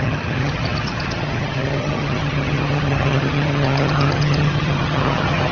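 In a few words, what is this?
jet engine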